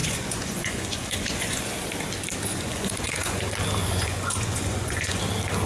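A small dog chewing a treat: faint, irregular crunching and clicking of its teeth, busiest about three to four and a half seconds in.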